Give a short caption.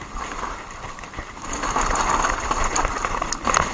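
Haibike Sduro electric mountain bike descending a leaf-covered dirt trail.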